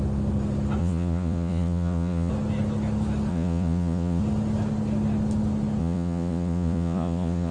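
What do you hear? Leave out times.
Cummins diesel engine of a Volvo Olympian double-decker bus running under way, heard from inside the upper deck as a steady low drone.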